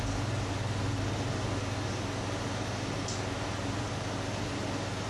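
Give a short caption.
A steady low hum with scattered clinks and knocks of pans and utensils at an electric stove where eggs and potatoes are frying.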